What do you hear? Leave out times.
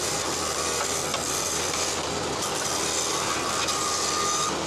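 Wood shaper's spindle cutter running steadily while a long pine board is fed along it to cut a groove. The cutting noise swells and eases repeatedly over the motor's constant sound.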